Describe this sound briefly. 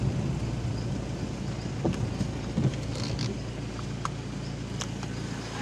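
Car's engine and tyres heard from inside the cabin as it rolls slowly onto a bridge.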